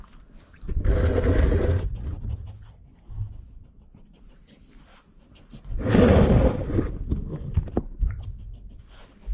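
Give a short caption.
A chihuahua chewing and crunching a cooked chicken carcass.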